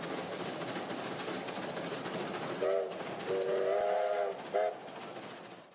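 Steam locomotive running at speed, a steady rush of wheel and exhaust noise. A steam whistle sounds three times about two and a half seconds in: short, long, short. The sound fades away near the end.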